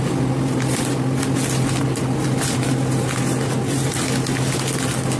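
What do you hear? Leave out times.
Wrapping paper rustling and crinkling in irregular handling bursts as it is folded around a bouquet, over a steady low hum.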